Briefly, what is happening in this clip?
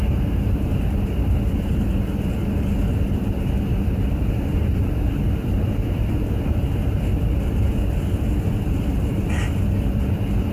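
Container ship under way: a steady low rumble of the engine and hull, with a constant low hum from its machinery.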